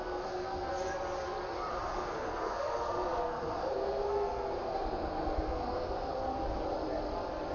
Night at Anchor - The Nile
Late night recording made at anchor along the Nile, Egypt (long version)
adhan, ambiance, ambience, ambient, anchor, boat, call-to-prayer, calm, dock, field-recording, insects, Islamic, marsh, meditate, meditation, nature, night, Nile, peaceful, pray, relaxing, religion, river, ship, spiritual, water, waves